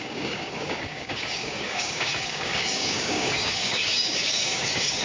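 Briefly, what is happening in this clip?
Loaded container flatcars of a freight train rolling past on a curve: a steady clatter of wheels over rail joints, with high wheel squeals rising from the curve several times.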